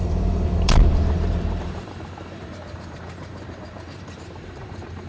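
Crawler excavator's diesel engine idling with a steady low hum, and one sharp knock about a second in. After about two seconds the engine hum drops away, leaving a fainter steady background of distant site machinery.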